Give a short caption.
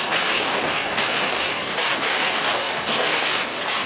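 Long rake of loaded open coal wagons of a freight train rolling past at speed. The wheels make a continuous rhythmic clickety-clack over the rail joints, with a rolling rumble beneath.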